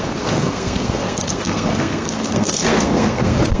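Rustling of heavy silk saree fabric (dupion Benarasi brocade) being gathered and lifted by hand. The rustling comes in stronger handfuls in the second half, with a short knock just before a woman's voice begins.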